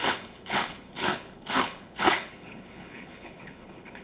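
A person slurping spicy Shin Ramyun noodles in quick pulls, about two a second, five in a row, stopping a little over halfway through.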